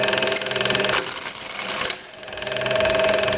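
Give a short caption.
SunSir SS-T4 industrial sewing machine's motor running with a steady hum and a high steady tone.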